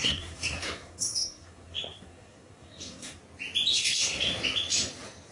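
Several small aviary finches chirping with short, high calls, with a busier run of overlapping chirps around four seconds in.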